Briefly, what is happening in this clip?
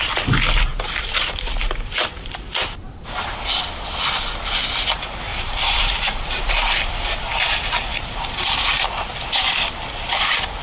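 Slime being squeezed, pressed and poked by hand.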